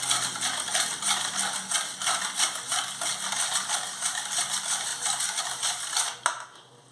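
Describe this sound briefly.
Wire whisk beating a thin, watery mixture in a stainless steel bowl: rapid, continuous clicking and scraping of the wires against the metal.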